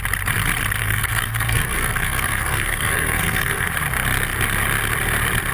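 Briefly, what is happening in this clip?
Dual-sport motorcycle engine running at varying throttle, its note rising and falling several times, with a steady rush of wind and road noise over the bike-mounted camera microphone.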